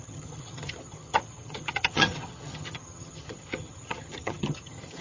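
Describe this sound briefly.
Composite intake manifold of a GM Vortec V8 being worked out of the engine bay: scattered light knocks, clicks and rattles as it shifts against the hoses and wiring around it.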